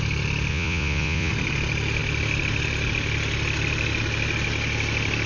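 New Holland 4710 Excel tractor's three-cylinder diesel engine running steadily under load, driving a rotavator through a flooded paddy field, with a steady high whine above the engine note.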